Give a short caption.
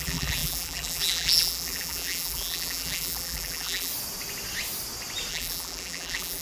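Cicadas droning steadily in chorus, with many short rising bird chirps scattered over them.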